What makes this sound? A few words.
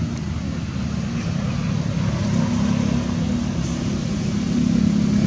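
vehicle engine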